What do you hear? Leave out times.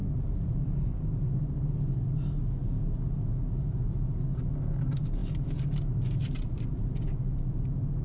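A vehicle's engine running with a steady low rumble.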